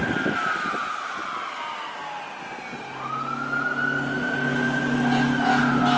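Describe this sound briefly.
A KME Predator fire engine's siren wailing as it responds.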